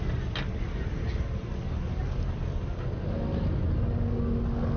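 Steady low rumble at a street-food stall, with faint voices behind it and a sharp tap about half a second in, as chopsticks work egg in a rectangular tamagoyaki pan.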